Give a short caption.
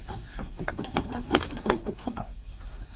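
Soaked gram and millet feed dropping in clumps out of a plastic can into a metal tub of damp fodder mash, with irregular knocks and thuds as the can is shaken over the tub.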